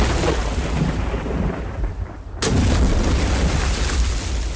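Thunder rumbling loudly, with a second sudden clap about two and a half seconds in that rolls on and dies away near the end.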